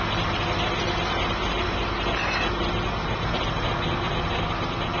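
Flatbed truck's engine idling steadily with a low hum, with two short knocks, one about halfway through and one near the end.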